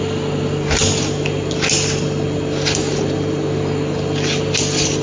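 Four sharp cutting sounds spaced a second or more apart, as food is cut up for a crab curry, over a steady low hum.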